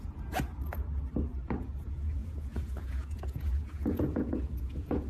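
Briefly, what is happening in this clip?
Metal zipper and soft sheepskin of an UGG-style boot being handled: scattered short clicks and rasps of the zip.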